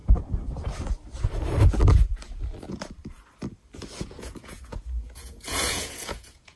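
Rustling and handling noise: a run of light knocks and scrapes, with a louder rustle about two seconds in and a hissing rustle near the end.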